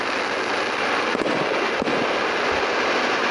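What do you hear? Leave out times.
Aerial firework shells bursting in a continuous barrage of bangs and crackling.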